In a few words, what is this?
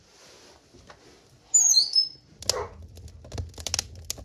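wood fire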